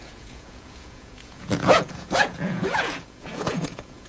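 People talking in the background, starting about two seconds in and breaking off shortly before the end.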